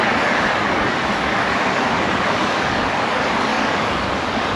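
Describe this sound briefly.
Steady rushing of wind and choppy sea water, with wind buffeting the microphone.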